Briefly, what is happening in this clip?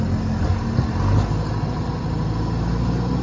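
JCB 4CX backhoe loader's diesel engine running under load, its pitch rising and falling several times as it is revved up and eased back while the machine works.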